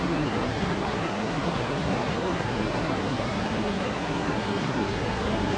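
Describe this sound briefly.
River water pouring over a low-head dam's spillway: a steady, even rush of falling whitewater.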